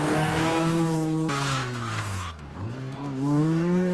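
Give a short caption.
Renault Clio rally car's engine revving hard under acceleration.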